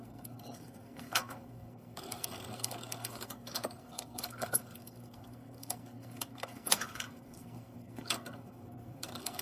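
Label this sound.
sewing machine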